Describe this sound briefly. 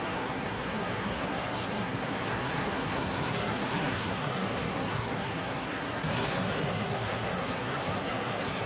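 Sea surf breaking and washing against a rocky shoreline.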